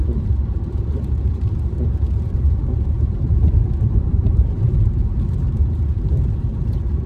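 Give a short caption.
Steady low rumble of a car driving on a wet freeway, heard from inside the cabin: road and engine noise.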